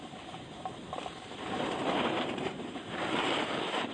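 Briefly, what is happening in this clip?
Wind rushing over the phone's microphone during a fast downhill ride, with the hiss and scrape of edges carving packed snow, swelling and easing with each turn.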